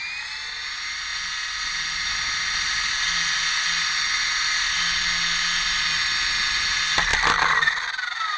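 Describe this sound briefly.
RC model helicopter's motor and rotor running with a high-pitched whine.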